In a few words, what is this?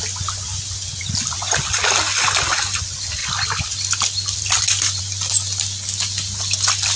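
water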